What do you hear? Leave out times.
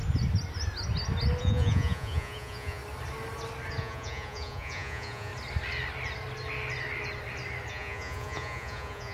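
Birds singing in quick, high chirps and trills over the faint, steady drone of a distant tractor engine.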